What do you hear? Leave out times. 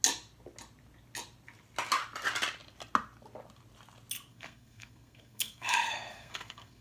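A person drinking from a small plastic cup of iced drink: scattered clicks of ice against the cup, gulps and crunching.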